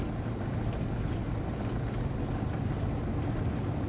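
Vehicle driving along a dirt track: steady engine and tyre rumble with wind buffeting the microphone.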